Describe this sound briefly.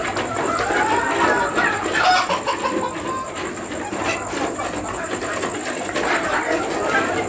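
A flock of chickens clucking and calling over one another without a break.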